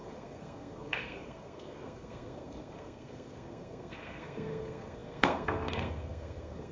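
A pool shot with Predator Arcos II resin balls: the cue tip strikes the cue ball sharply about five seconds in, followed within half a second by lighter clicks of balls colliding and a brief rumble of balls rolling on the cloth. There is a single sharp click about a second in. The rest is near silence.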